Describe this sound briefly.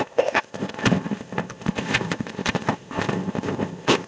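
Plastic refrigerator shelves, drawer and parts being pulled out and handled: irregular clicks, knocks and rattles of plastic.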